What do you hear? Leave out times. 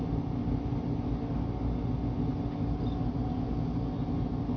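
A steady low mechanical hum with a constant low rumble, with a few faint brief hisses now and then.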